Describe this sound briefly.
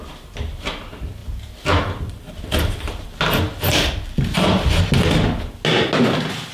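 A bare hacksaw blade, held in both hands, sawing through cured expanding spray foam that fills a hole in a hollow-core door.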